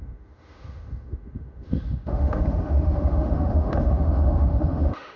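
A couch being dragged across wet pavement. It starts as an irregular rough scraping, then from about one and a half seconds in becomes a loud continuous grinding scrape that stops abruptly about a second before the end.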